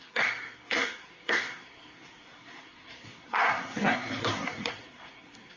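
Dishes and utensils clinking and knocking on a table: three sharp, evenly spaced clinks, then a quick cluster of four or five more about halfway through.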